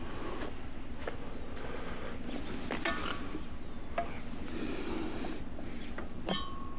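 Sharp metallic clangs over a steady low hum. Two come close together about two and a half seconds in, and a louder one about six seconds in rings on with a steady tone for nearly a second.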